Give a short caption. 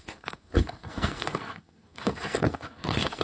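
Glossy magazine pages being handled by hand: crinkling, rustling and flipping in irregular bursts separated by short pauses.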